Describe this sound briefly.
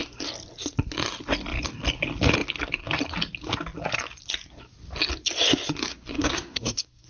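Close-miked eating of creamy alfredo pasta: wet chewing and slurping of sauce-coated noodles, with a constant stream of sticky clicks and smacks.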